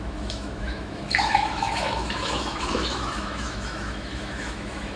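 Wet eating sounds of rice and fried chicken being mixed and scooped by hand off a banana leaf, over a steady low hum, with a louder sound with a falling pitch about a second in.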